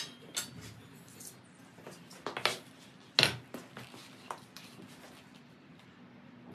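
Bent steel tubing being handled and set down on a concrete floor: several sharp metallic clinks and knocks, the loudest about three and a half seconds in, then only light scuffing.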